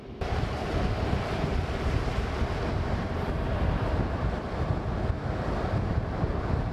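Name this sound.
car wind noise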